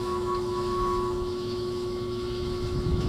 hills north of Lompoc, California, United States - PXP Purisima 71
Oil derrick in operation.